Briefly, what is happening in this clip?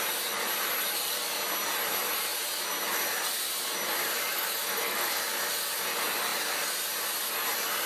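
Household vacuum cleaner (hoover) running steadily, its nozzle being passed over a cat's fur.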